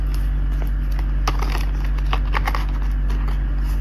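Hands handling a small quilted leather flap card holder: a quick run of light clicks and taps from the gold turn-lock clasp and fingernails as the flap is opened, over a steady low hum.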